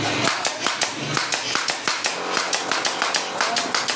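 Pneumatic nail gun firing nails in quick succession through the metal ferrule of a paint brush into its wooden handle. Sharp clacks come about five a second, starting about half a second in.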